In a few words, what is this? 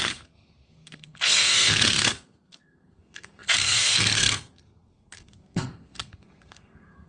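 impact driver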